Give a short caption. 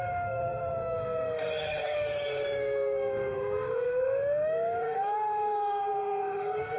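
Several outdoor warning sirens wailing out of step with one another.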